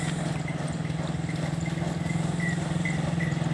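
Motorcycle engine running steadily at low speed, growing slightly louder as it approaches.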